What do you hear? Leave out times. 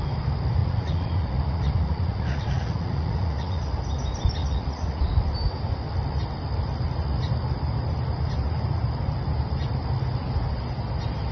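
Outdoor ambience: a steady low rumble under a high, even insect drone, with a few faint short trains of insect chirps.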